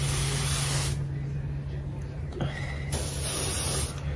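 Small air-fed paint spray gun spraying Cerakote air-dry paint in two short hissing bursts, one at the start lasting about a second and another about three seconds in.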